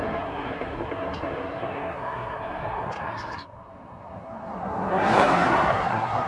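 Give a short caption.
Mercedes-Benz GLS 580 SUV driving past on an asphalt road.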